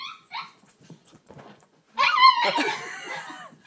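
Chihuahua–miniature pinscher mix whining in high, wavering cries: a short run right at the start, then a louder burst about two seconds in. The dog is excited at hearing the school bus arrive.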